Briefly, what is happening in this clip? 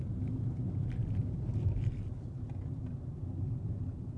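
Volkswagen Vento with a 1.2 TSI engine on the move.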